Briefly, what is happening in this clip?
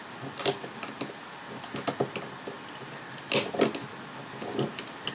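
Scattered light clicks and taps of a metal-tipped loom hook and rubber bands against the clear plastic pegs of a rubber-band loom, as bands are hooked up and over, row by row.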